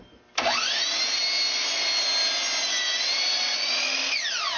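Electric miter saw run once. The motor whine climbs quickly as the blade spins up, holds steady with a brief dip in pitch about three seconds in, then falls away as the saw spins down.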